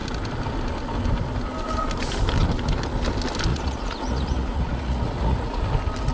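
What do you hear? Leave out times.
Mountain bike rolling along a dry dirt singletrack: steady wind rumble on the action camera's microphone, with tyre noise on the dirt and scattered clicks and rattles from the bike over bumps.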